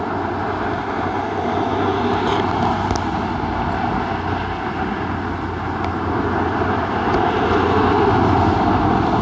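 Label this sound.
ambient noise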